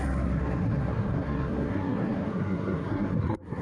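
Steady road and tyre noise of a car driving at highway speed, heard from inside the cabin. The sound drops out sharply for a moment near the end.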